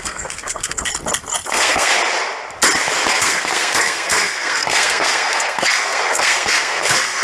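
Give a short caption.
A revolver firing rapid strings of sharp shots, with short pauses between the strings.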